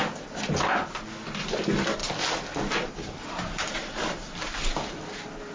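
Footsteps on a rubble-strewn floor, irregular steps with the loudest near the start and about half a second in, then fainter ones.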